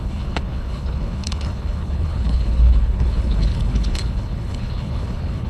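A steady low rumble that swells about two and a half seconds in, with a few light metallic clicks of a hand tool against the bare aluminium crankcase of a motorcycle engine under overhaul.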